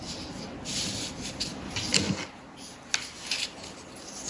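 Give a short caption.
Pen drawing on paper: a series of short, faint scratchy strokes, with a few sharp clicks in between.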